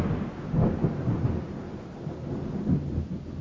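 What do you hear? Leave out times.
Rolling thunder.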